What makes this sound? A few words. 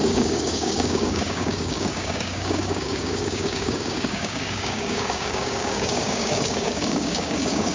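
hose spray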